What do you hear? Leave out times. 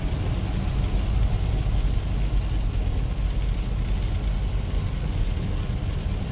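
Road noise inside a moving car's cabin: a steady low rumble with an even hiss of tyres on wet pavement.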